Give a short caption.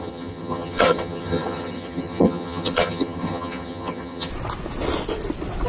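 Metal spoons clicking and scraping against a plastic bowl and glass mugs during eating: about eight short, sharp clicks at irregular intervals.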